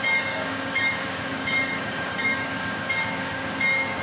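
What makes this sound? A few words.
diesel locomotive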